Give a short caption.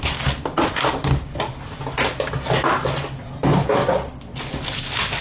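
A box of hockey trading cards being cut open and its wrapped packs pulled out and handled: irregular crinkling, rustling and small clicks of wrapper and cardboard.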